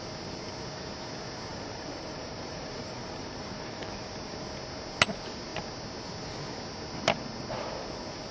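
Steady background hiss with faint high steady tones, broken in the second half by two sharp clicks about two seconds apart and a smaller tap between them.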